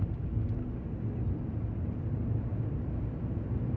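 Steady in-cabin driving noise of a car on a wet highway: a low rumble of engine and tyres with a haze of tyre noise from the wet road surface.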